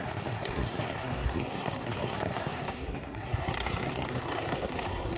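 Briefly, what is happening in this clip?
Class 37 diesel-electric locomotive's English Electric V12 turbocharged engine working hard while hauling a train, heard close up from the coach behind.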